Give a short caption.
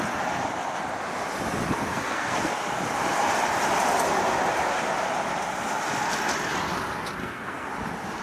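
Road traffic: lorries and cars passing one after another.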